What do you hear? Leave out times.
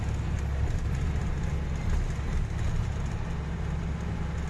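Truck's diesel engine and tyre noise heard inside the cab while driving on a highway: a steady low hum.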